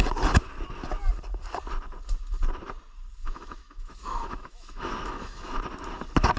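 Footsteps crunching and rustling through dry fallen leaves and low undergrowth, with irregular sharp crackles of twigs and brush; the loudest crackles come just after the start and about six seconds in.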